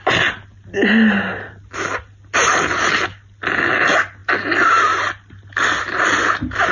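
A person sneezing right at the start, then a run of about six noisy, congested breaths, each under two seconds long, from a stuffed-up nose during an allergy attack.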